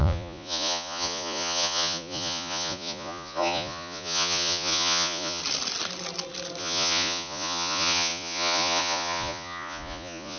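Thin plastic wrapping crinkling as it is peeled off a new wristwatch. A thump sounds just after the start, and a sharp click comes a little before three and a half seconds in.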